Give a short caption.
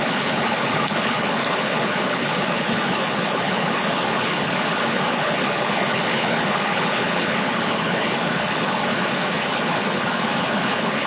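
Steady turbine whine with a high, constant whistle from a UH-60JA helicopter standing with its main rotor still, before the rotor turns.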